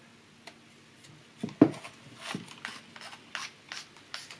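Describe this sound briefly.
Hands handling a 3D-printed plastic film holder: irregular clicks, taps and knocks of the plastic parts as it is turned, advanced and taken apart.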